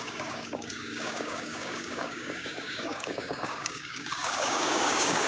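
Hooked mangrove jack thrashing and splashing at the surface as it is drawn in through shallow water over seaweed, over the wash of small waves; the splashing grows louder about four and a half seconds in.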